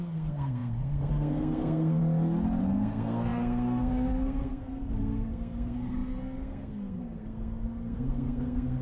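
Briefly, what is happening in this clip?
Rally car engines revving hard around a tight course, their pitch climbing and dropping again and again with throttle and gear changes, sometimes two cars heard at once.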